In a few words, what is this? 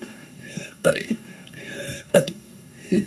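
burp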